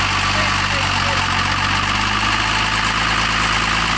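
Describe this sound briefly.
Land Rover 4x4's engine running steadily at low revs as it crawls slowly over bare rock, with a constant hiss over it.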